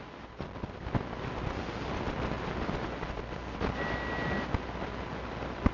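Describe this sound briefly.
Dead silence.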